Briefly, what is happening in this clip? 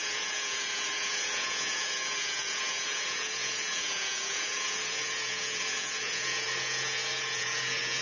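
Electric drill spinning the circular saw blade of a homemade table saw.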